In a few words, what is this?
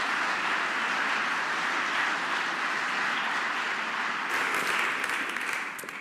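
crowd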